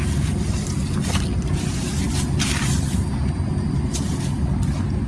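Hands scraping and rustling dry leaves and dirt on the ground, several short scrapes, over a steady low rumble.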